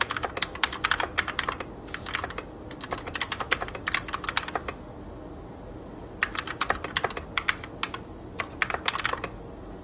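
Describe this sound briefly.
Typing on a Keychron K2 Aluminum mechanical keyboard: quick runs of key clicks and clacks, broken by short pauses between bursts.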